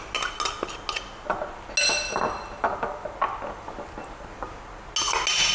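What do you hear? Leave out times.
Metal spoon clinking and scraping against ceramic bowls as seasoning paste is scraped out over pork belly.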